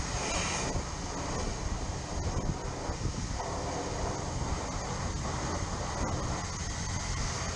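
High-pressure car wash wand spraying water onto a pickup truck's body: a steady hissing rush with a low hum underneath.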